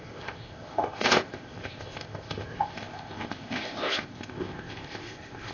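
A zipper being pulled, with short sharp rasps about half a second in and a longer rasp about three and a half seconds in, among light handling sounds.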